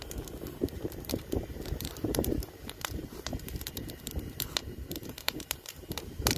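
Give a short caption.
Wood fire crackling and popping, with irregular sharp pops scattered through, over a steady low rumble.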